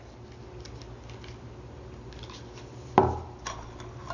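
A pull-tab can of chili being handled and opened: faint ticks, then a sharp click with a short knock about three seconds in and a smaller click just after.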